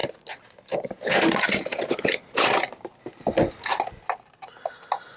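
Handling noises: scattered light clicks and short rustles and scrapes, with quiet gaps between them.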